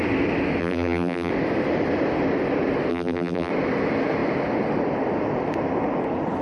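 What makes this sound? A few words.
metro train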